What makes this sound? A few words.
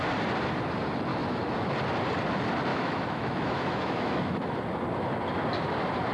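building demolition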